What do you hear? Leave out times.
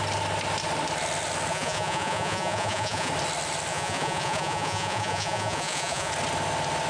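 GF-4J essential oil filling, plugging and capping machine running steadily: a constant mechanical whir and hiss.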